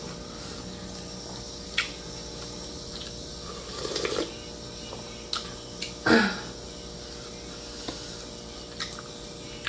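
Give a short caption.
A person eating with their hands: quiet chewing and mouth sounds, with a few short clicks and knocks of fingers and a spoon against bowls.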